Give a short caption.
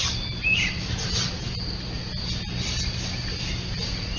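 Night insects trilling steadily on one high pitch, with short bird chirps now and then.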